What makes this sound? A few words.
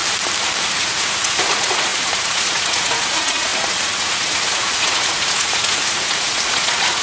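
rain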